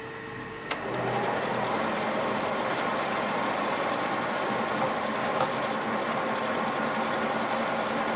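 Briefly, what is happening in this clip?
WMW DLZ 450x2000 center lathe running free with an empty chuck, its headstock gearbox giving a steady hum and multi-tone gear whine.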